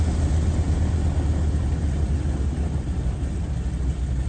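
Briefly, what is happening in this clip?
Ford Tri-Motor's radial engines running at taxi power, heard from inside the cabin beside the right-hand engine.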